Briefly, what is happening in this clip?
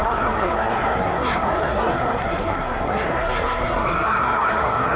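Steady background hubbub of many indistinct voices, with a few faint clicks scattered through it.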